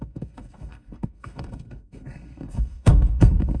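Small clicks and rattles as the soft-top bow of a Bugeye Sprite is worked by hand, then two heavy thunks close together near the end as it is struck to drive it upward and tension the top.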